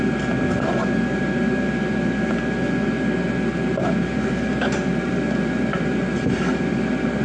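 Sliced onion frying in butter in a nonstick pan, sizzling steadily, with a few light clicks and knocks of a wooden spatula stirring it, the sharpest about three and a half seconds in. A faint steady high tone runs underneath.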